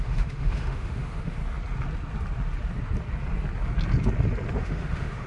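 Wind buffeting the microphone over the steady low rumble of a moving vehicle.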